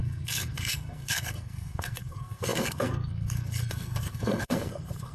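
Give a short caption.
Clay bricks being handled and set in place on a column base: a run of sharp clicks and clacks of brick on brick and on the trowel.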